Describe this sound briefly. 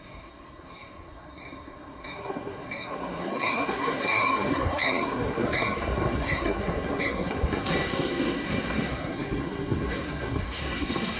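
NJ Transit push-pull train led by a Comet cab car, with an ALP-46 electric locomotive trailing, pulling into the station.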